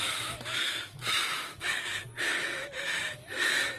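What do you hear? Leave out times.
A man panting hard, taking quick, regular breaths in and out, out of breath from running up a steep hill.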